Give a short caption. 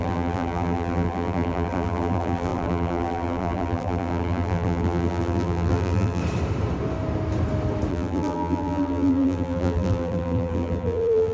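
Onboard running sound of a Toei 5300 series subway train with Mitsubishi GTO-VVVF traction control: a steady loud rumble of wheels and motors.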